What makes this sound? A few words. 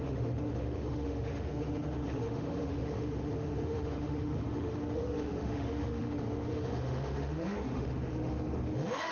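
race car engine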